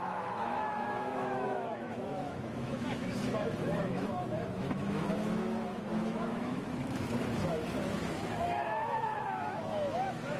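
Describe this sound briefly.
Several banger racing cars' engines revving at once, their pitch rising and falling over and over as the cars jammed in a pile-up try to push free.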